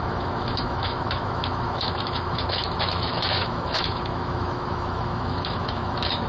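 Squirrel rummaging in a basket of wrapped candy bars: a scatter of small crinkles and clicks from the wrappers, thickest in the first half, over a steady background hiss.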